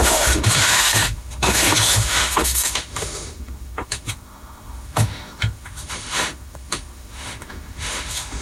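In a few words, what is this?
paper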